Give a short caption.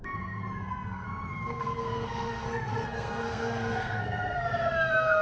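Fire truck sirens wailing, rising and falling in pitch, in three cut-together stretches.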